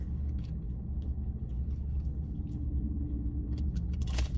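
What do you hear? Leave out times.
Close-up chewing and crunching of a crisp fried taco shell: many small crackles.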